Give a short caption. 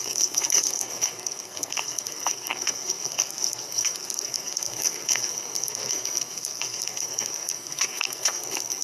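Underwater ambience through a camera housing.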